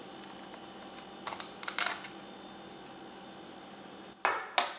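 Refrigerator compressor running with a steady hum while the system is charged with refrigerant. A few sharp metallic clicks sound about one and a half seconds in and again near the end as the tap on the R-134a can is handled.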